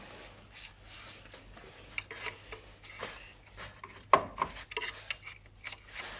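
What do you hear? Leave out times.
Hand tools working on metal and plastic parts in a car's engine bay: irregular clicks, taps and short scrapes as fasteners and covers are worked loose.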